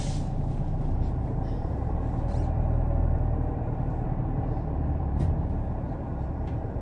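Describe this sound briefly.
Setra S 315 NF bus's diesel engine running with a steady low drone.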